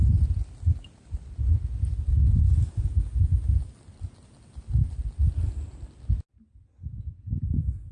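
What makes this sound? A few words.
microphone noise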